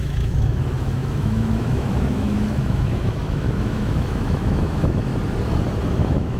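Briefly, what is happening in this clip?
Riding a motorcycle through city traffic.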